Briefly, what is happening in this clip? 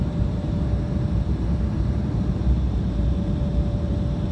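Steady cabin noise of a jet airliner in flight: engine and airflow noise heaviest in the low range, with one constant hum-like tone above it.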